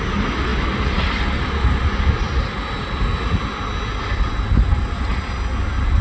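Train running through the station: a steady, even rumble.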